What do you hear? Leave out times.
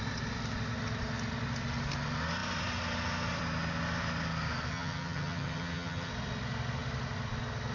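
Hovercraft engine and fan running on the water, a steady buzz whose speed rises and falls several times.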